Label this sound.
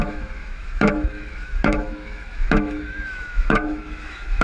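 drum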